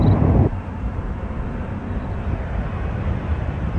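Jet airliner on approach, a steady low rumble of distant engines mixed with wind noise. A louder rumble cuts off abruptly just under a second in.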